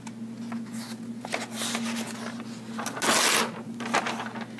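Paper pages of a lined notepad being handled and turned over, a series of rustles with the loudest about three seconds in.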